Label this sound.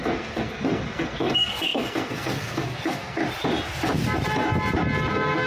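meat cleaver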